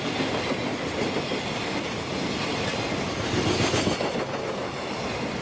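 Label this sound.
freight train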